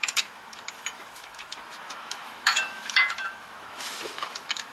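Light metal clinks and ticks as the steel studs and plate of a brake piston wind-back tool are handled and threaded into a rear brake caliper piston, with two louder ringing clinks a little past the middle.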